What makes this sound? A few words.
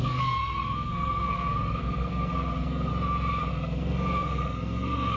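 car engine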